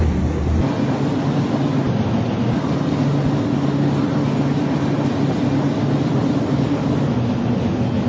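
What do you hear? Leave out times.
Match factory machinery running: a loud, steady mechanical noise with a low hum, as the continuous match machine carries its rows of splints.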